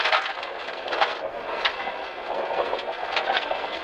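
Inside the cabin of a BMW E30 325i rally car at speed on a rough stage: a dense rush of engine, tyre and road noise with frequent sharp knocks and rattles from the car bouncing over the bumps.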